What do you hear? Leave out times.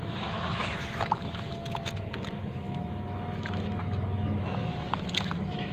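Hands squeezing and kneading wet sand-cement mud under water in a plastic basin.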